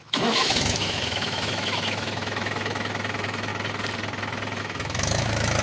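Mahindra tractor's diesel engine starts suddenly about a third of a second in and runs steadily, getting louder about five seconds in.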